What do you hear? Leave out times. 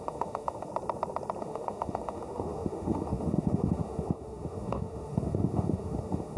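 Water sloshing and gurgling around a camera held underwater in a shallow tidepool, with runs of rapid, evenly spaced clicks and a few louder knocks.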